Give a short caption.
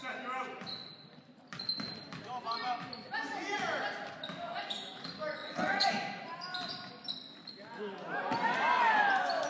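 Basketball game in an echoing gym: many voices calling out over one another, with a basketball bouncing on the hardwood floor.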